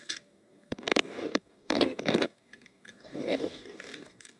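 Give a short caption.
Handling noise: a series of short scrapes and rustles, about five in all, with scattered small clicks between them.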